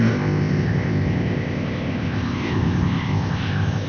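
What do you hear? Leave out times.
An engine running steadily at an even idle, a low constant hum that does not change speed.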